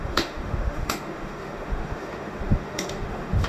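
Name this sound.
spoon and bowl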